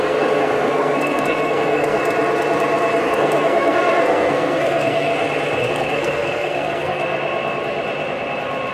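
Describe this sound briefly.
Two Lionel O-gauge Union Pacific DD35A model diesel locomotives running together on three-rail track: the onboard sound system's diesel engine drone mixed with motor whine and wheels on the rails.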